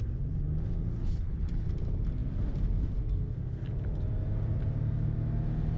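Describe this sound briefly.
Lexus RX400h hybrid SUV heard from inside the cabin, accelerating.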